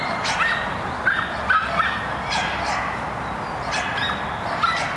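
A small dog barking repeatedly in short, high-pitched yaps, about ten in a few seconds.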